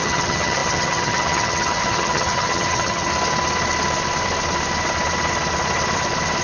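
Steady engine and airflow noise from the aircraft carrying the camera, an even rush that does not change, with a thin steady whine.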